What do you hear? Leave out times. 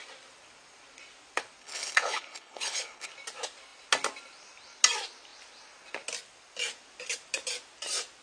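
A metal ladle stirring and scraping in a wok of octopus in sauce.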